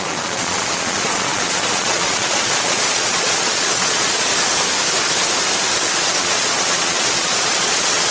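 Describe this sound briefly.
Creek water rushing over rocks and a small waterfall pouring between boulders into a pool.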